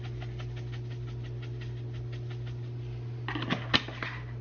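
Spice jar of dried parsley shaken over a mixing bowl: a steady run of light ticks, about six a second, then a few louder clicks and a sharp snap near the end as the jar's red cap goes back on. A steady low hum lies underneath.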